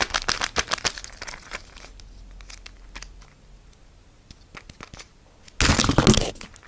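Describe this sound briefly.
Kinder Joy plastic egg being handled and opened.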